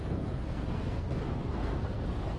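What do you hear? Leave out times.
Wind blasting across a roof-mounted GoPro's microphone on a moving vehicle: a steady rushing with a heavy low rumble.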